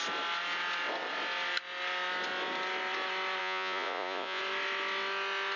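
Renault Clio V1600 rally car's engine running hard at high revs, heard from inside the cabin, with one quick break about two seconds in as the driver changes gear.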